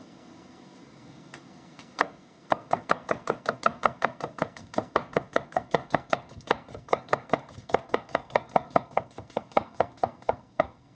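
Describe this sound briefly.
Teruyasu Fujiwara chef's knife slicing a potato on a wooden cutting board.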